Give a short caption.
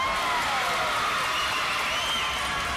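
Basketball game in a school gym: a ball bouncing on the hardwood court under the shouts and chatter of players and spectators.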